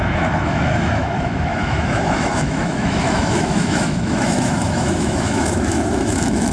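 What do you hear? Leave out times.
McDonnell Douglas F-15C Eagle's twin Pratt & Whitney F100 turbofans at full afterburner on takeoff.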